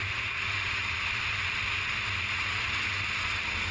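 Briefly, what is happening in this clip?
Kawasaki ZX-6R sportbike riding at steady freeway speed.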